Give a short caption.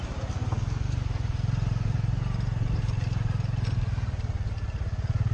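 Motorcycle-drawn tuk-tuk on the move: the motorcycle's engine runs steadily under a constant low rumble of wind and road noise, heard from the open passenger carriage.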